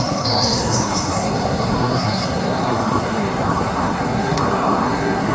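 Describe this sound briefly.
Wind noise in the woods.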